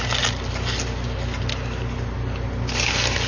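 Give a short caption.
Steady low hum of a car idling, with scattered light rustles and crackles from food packaging being handled.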